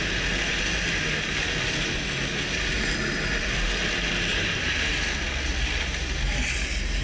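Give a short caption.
Snowmobile running along a packed snow trail: a steady drone of engine and track.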